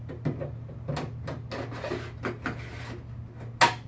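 A Cisco C9300 switch power supply module being pushed into its bay, with small metal knocks and scrapes, then one loud hard snap near the end as it latches in.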